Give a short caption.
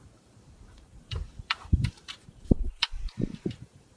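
Irregular sharp clicks and a few soft knocks from fishing tackle being handled close by: a spinning reel and rod.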